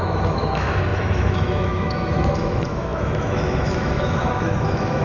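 Basketball bouncing on a hardwood gym floor during play, with sharp knocks and short high shoe squeaks, echoing in a large gym.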